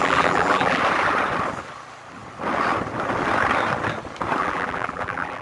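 Wind rushing over the microphone of a moving motorcycle, a loud steady rush of noise that drops away for about a second near the middle and fades out at the end.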